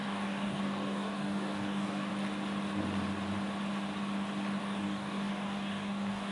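Steady machine hum with one strong low tone and fainter overtones above it, over a constant hiss.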